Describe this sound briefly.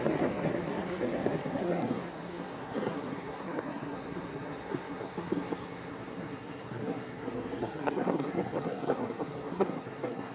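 An Amtrak bilevel passenger train rolling past, with a steady rumble of wheels on rail and scattered sharp clacks from the wheels running over the track. Wind is buffeting the microphone.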